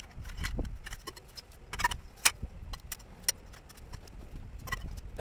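Handling noise from a metal tent pole and a heavy canvas tarp: irregular sharp clicks and knocks, about half a dozen, over a low rustle of canvas being moved.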